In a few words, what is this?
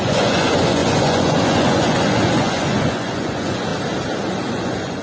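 sea waves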